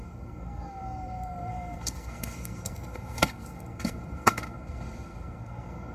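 Steady low rumble of road traffic. About half a second in comes a faint, drawn-out cat meow that sinks slightly, and near the middle two sharp clicks about a second apart are the loudest sounds.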